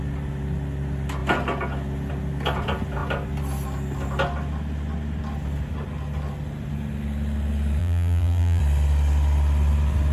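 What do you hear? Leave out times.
Hitachi ZX48U-3 mini excavator at work: its diesel engine runs steadily as the machine tracks and moves its boom, with a few short knocks along the way.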